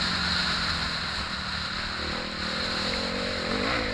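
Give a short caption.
Motocross bike engine heard through an onboard camera, revving up and falling away again and again as the throttle opens and shuts.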